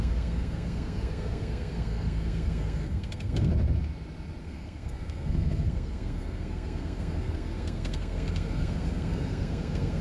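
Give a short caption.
Car driving on a winter road: a steady low rumble of engine and tyres.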